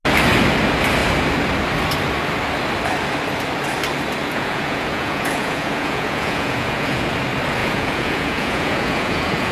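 Hydraulic injection molding machine running with a loud, steady mechanical noise, and a few light clicks.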